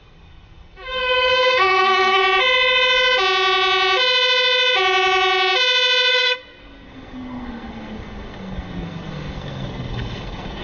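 Fire engine's two-tone siren alternating evenly between a high and a low note, each held a little under a second. It cuts off abruptly about six seconds in, leaving the truck's engine, which falls in pitch as the truck slows and grows louder as it comes close.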